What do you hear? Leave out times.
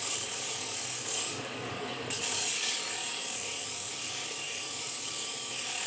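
Motor-driven scroll-bending machine running, its rotating die table winding a square steel bar into a scroll with steady grinding and scraping of metal on metal. The high scraping drops out briefly a few times.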